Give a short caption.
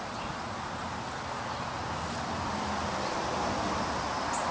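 Steady outdoor background ambience: a soft, even hiss with no distinct events.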